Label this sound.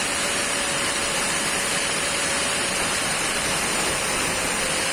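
file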